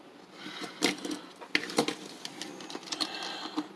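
Small plastic Transformers Frenzy toy in tank mode rolling on a wooden tabletop, a light rattle and scrape broken by several sharp plastic clicks, starting about half a second in.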